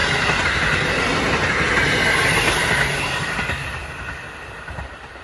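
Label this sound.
train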